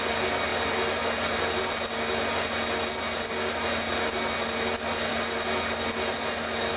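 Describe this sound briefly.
Large CNC vertical lathe turning the inside of a big metal ring: the tool scrapes steadily through the metal over the hum of the machine.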